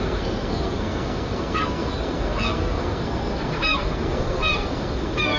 Seagulls at West Bay
hear waves in distance and someone repairing their boat. WLD 2011
Bridport, Dorset, UK